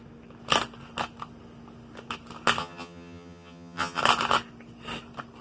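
Plastic candy bag crinkling in the hands, in short scattered rustles with a brief cluster about three and a half seconds in, over a faint steady hum.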